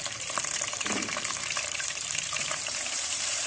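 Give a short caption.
Whole spices sizzling in hot melted ghee and butter in a wok.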